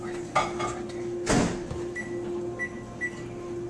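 Two sharp knocks, about half a second and one and a half seconds in, the second the louder, over a steady low hum.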